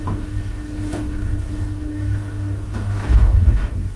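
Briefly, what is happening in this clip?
Old elevator running: a steady low hum from the car and machinery, broken by a string of clicks and knocks from its door and mechanism.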